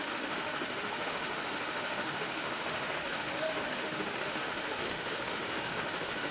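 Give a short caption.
Sewing machine running steadily, its needle stitching rapidly through fabric.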